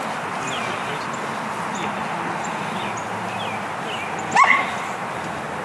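A dog gives one short, sharp bark about three-quarters of the way through, over a steady quiet background.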